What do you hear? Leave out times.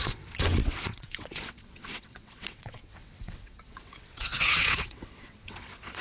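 A person biting into and chewing watermelon.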